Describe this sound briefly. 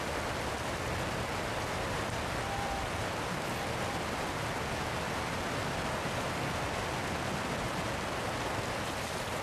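Heavy rain pouring steadily in a downpour.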